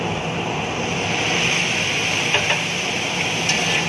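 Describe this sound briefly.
Egg mixture sizzling steadily on a flat steel griddle while a metal spatula works through it, with a few light scrapes and taps.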